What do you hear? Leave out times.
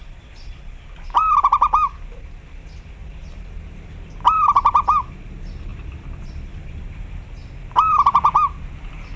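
A local zebra dove (perkutut) calling.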